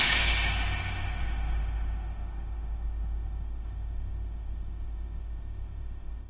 Sound effects > Objects / House appliances
Hitting metal staircase 7
Hitting the metal part of the staircase in my apartment building.
Metallic, Echo, Staircase, Stairs, Metal